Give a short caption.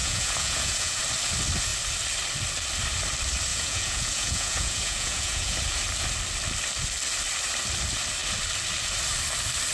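Floor fountain: water jets spraying up and splashing down onto stone paving in a steady hiss.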